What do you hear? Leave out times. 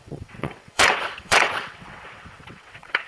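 Pistol shots fired in two pairs.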